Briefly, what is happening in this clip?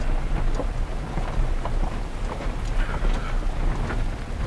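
Inside a vehicle driving slowly on a rough dirt and gravel road: a steady low rumble with scattered crackles and clicks of stones under the tyres.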